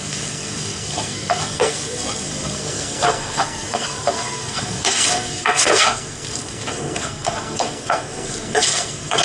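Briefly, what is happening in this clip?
Wooden spatula stirring and scraping minced chicken keema stuffing in a nonstick pan, with irregular sharp knocks against the pan over a light frying sizzle.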